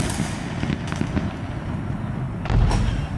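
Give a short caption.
Fireworks display.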